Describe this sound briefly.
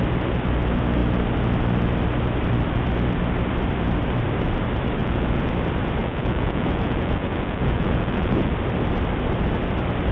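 Audio channel of an FPV racing drone's analog video feed: loud, steady rushing noise with a low hum underneath and no rise or fall in pitch.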